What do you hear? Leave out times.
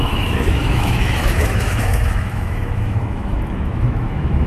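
Street traffic: a steady low rumble of cars.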